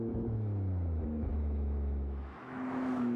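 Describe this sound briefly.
Maserati MC20's twin-turbo V6 under hard acceleration, heard from outside at the rear of the car: the revs climb steadily and drop sharply at each gearshift, several times over.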